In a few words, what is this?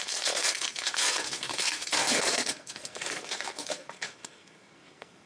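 foil wrapper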